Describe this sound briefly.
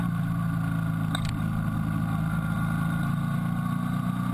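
Motorcycle engine running steadily under way, heard from a camera mounted on the bike. Its pitch rises and falls gently with the throttle through the bends.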